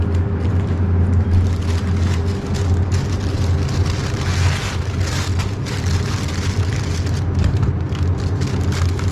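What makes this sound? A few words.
paper wrapper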